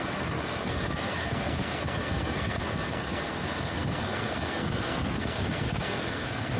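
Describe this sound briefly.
Engine of the vehicle being ridden in, running steadily while under way, with road noise.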